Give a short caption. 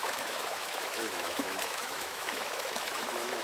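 Small rocky creek running over stones in a shallow riffle: a steady rush and babble of water.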